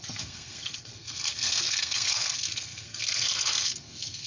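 Rustling and crinkling handling noises inside a car cabin, in two longer bursts near the middle, over a low steady hum, with a single thump near the end.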